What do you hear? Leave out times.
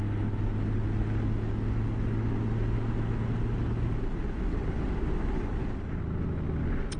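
Honda Gold Wing's flat-six engine running steadily at road speed, mixed with wind rush.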